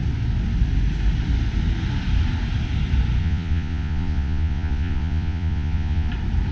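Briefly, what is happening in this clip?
Steady city street traffic: a continuous low rumble of car engines and tyres from a busy multi-lane avenue, with no single vehicle standing out.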